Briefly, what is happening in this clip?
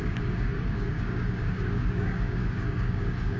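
Diesel locomotive engine running steadily with a low, even rumble and hum while it pushes a rake of empty coaches.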